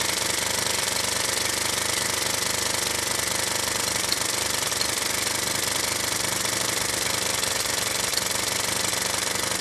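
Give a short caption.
Halo Liney five-cylinder radial live steam model engine running steadily at speed, spinning a wooden propeller: an even exhaust hiss with mechanical chatter.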